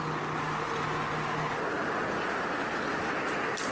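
Steady outdoor background hiss with a faint low hum that fades out about halfway through, and a few short, sharp clicks near the end.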